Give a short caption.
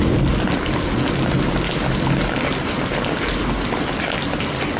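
Steady rain falling, a dense patter of drops on a hard surface.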